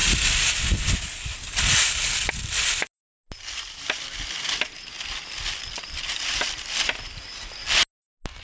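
Knife cutting raw potatoes into wedges on a wooden chopping board: a sharp knock each time the blade meets the board, about once a second, broken by two brief silent gaps.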